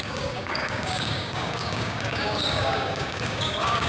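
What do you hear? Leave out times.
Several basketballs being dribbled on a hardwood gym floor: a fast, irregular patter of bounces.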